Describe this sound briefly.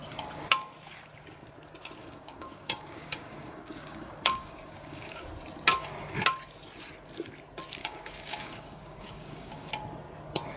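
Pumpkin and vegetable pieces being stirred in a stainless steel pot: the stirring utensil knocks irregularly against the pot's side, each knock ringing briefly, over a low steady hiss.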